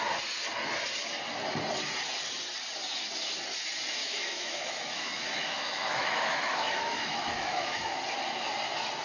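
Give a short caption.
Deerma DX115C corded stick vacuum running steadily with its narrow corner nozzle on, a continuous hiss of suction whose tone shifts slightly as the nozzle is worked along the floor edge.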